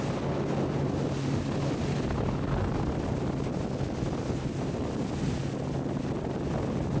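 A small motorboat running at speed through choppy water: a steady engine drone under heavy wind buffeting on the microphone and the rush and splash of spray thrown off the bow.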